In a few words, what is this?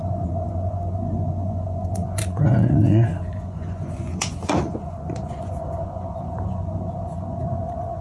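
scissors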